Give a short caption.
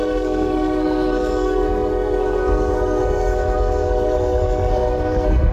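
Train horns blowing in a montage of separate clips, each a long steady blast of several notes, over the low rumble of locomotives and passing trains.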